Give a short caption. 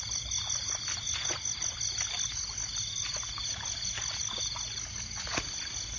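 A chorus of night insects trilling steadily in high, fast-pulsing tones.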